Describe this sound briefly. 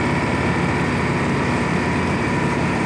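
Garden hose spray nozzle jetting water onto shrubbery, a steady hiss of spray, together with a steady motor-like hum.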